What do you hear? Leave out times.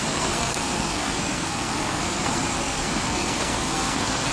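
Heavy rain pouring down on asphalt and a parked car's roof, a dense, steady hiss with no let-up.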